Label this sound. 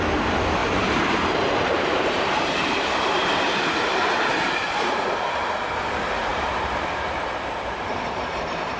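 train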